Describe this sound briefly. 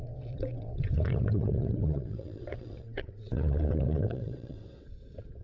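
Scuba diver breathing through a regulator underwater.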